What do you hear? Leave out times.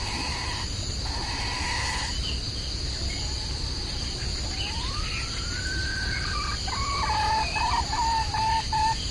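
Red junglefowl calling over a steady buzz of insects.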